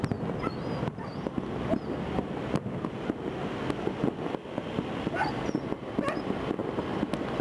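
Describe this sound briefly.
Distant aerial fireworks going off: a dense, continuous mix of bangs, pops and crackle.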